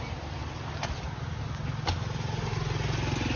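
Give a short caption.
Heavy knife chops striking a wooden chopping block as a large fish is cut: a handful of single sharp knocks, spaced irregularly.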